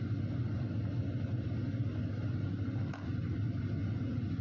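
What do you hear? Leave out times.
A steady mechanical hum, like a small motor or fan running, even throughout and heaviest in the low range.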